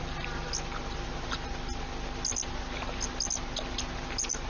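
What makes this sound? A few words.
chirping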